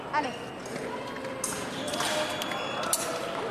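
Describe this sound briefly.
Épée bout sounds in a large echoing hall: repeated sharp clicks and clatters of blades and feet on the metal piste, with short high beeps now and then.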